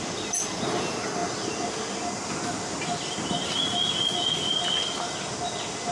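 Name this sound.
ambience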